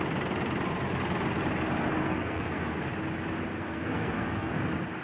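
Fire engine driving past and away, its engine running with road noise and a steady low hum; the sound drops off sharply near the end.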